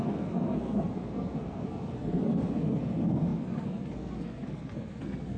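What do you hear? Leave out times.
Thunderstorm.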